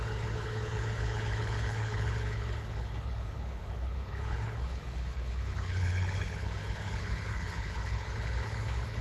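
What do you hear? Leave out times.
Diesel engines of excavators, a bulldozer and dump trucks running together in a steady low drone.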